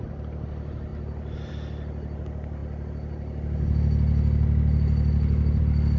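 Narrowboat's Barrus Shire 802 inboard diesel running steadily under way, a low even drone that grows louder about three and a half seconds in.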